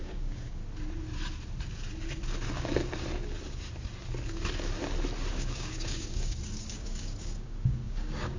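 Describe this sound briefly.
Pressed, reformed gym chalk being crushed and crumbled: a steady run of dry, powdery crunching and crackling, with occasional sharper snaps as pieces break.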